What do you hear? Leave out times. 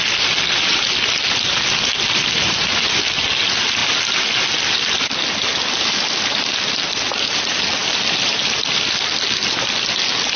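Oil sizzling and crackling steadily in a hot pan as eggs fry inside rings of bitter melon.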